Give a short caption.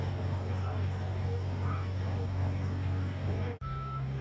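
Scissor lift's motion alarm beeping at a steady, even pace over a loud low engine drone.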